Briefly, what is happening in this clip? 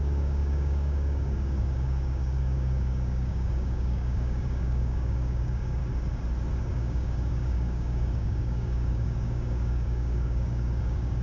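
Cessna 172's single piston engine and propeller droning steadily in cruise, heard inside the cabin.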